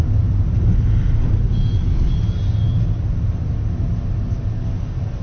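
Steady low rumble of road and tyre noise inside the cabin of a Honda City e:HEV hybrid sedan driving slowly. A brief rustle or knock sounds just before the end.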